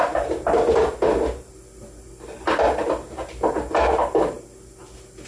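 Spice containers knocking and sliding against a kitchen cabinet shelf as someone rummages through it, in two bursts of clatter.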